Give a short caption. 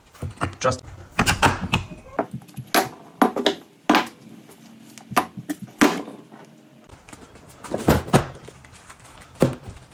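Hand tools and small items being set down and handled on a plywood workbench: irregular sharp clacks and knocks, about a dozen.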